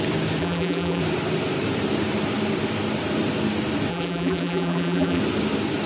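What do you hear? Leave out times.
Steam-heated jam cooking mixer running: its stirrer drive gives a steady low hum over a constant even noise while the scraper arms turn through the fruit pulp.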